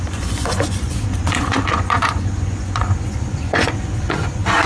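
A scatter of sharp hard-plastic clicks and clatters as the engine's plastic air box cover is lifted off and a cordless tool is handled, the loudest click about three and a half seconds in and a short rattling clatter near the end.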